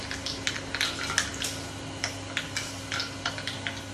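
A spoon scraping and clicking against a small bowl as thick spinach and green chili paste is scooped out, in faint, irregular ticks over a steady low hum.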